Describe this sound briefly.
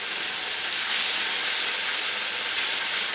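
Spice masala of onion, ginger-garlic paste, tomato and ground spices sizzling in ghee in a non-stick frying pan, a steady hiss, with the scraping strokes of a silicone spatula stirring it. It is being fried until the ghee separates from the masala.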